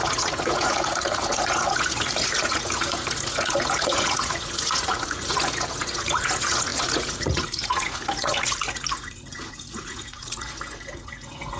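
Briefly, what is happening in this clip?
Cold water from a kitchen tap running and splashing over leafy greens in a strainer in the sink as they are rinsed and rubbed clean.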